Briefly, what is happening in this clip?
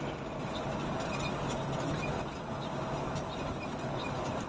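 Steady cabin noise of a coach bus cruising at highway speed: engine drone mixed with road and tyre rumble.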